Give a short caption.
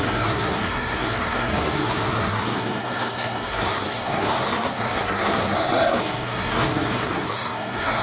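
An engine running steadily with a low hum.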